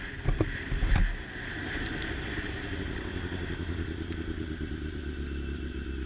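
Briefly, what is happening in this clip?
Motorcycle engine running under way.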